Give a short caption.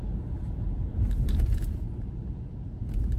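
Road noise heard from inside a moving car's cabin: a steady low rumble of the car driving on a wet street, with scattered short knocks and thumps.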